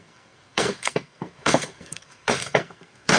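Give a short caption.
Machete chopping bamboo.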